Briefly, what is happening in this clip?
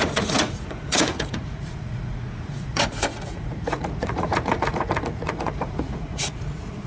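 Plastic clicks and knocks of an HP 32A drum unit being slid and seated into an HP LaserJet M203dn's cartridge bay, over a steady low hum.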